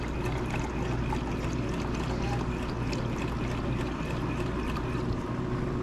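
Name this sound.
juice dispenser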